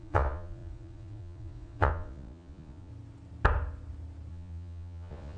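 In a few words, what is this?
knock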